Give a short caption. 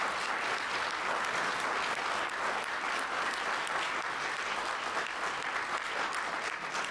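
Congregation applauding, many people clapping at once; it starts suddenly and keeps up at an even level.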